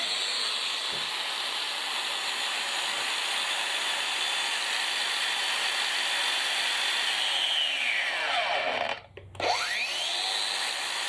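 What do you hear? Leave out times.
Makita XAG12 36-volt 7-inch cordless angle grinder run free with a wheel fitted. After a single handling knock.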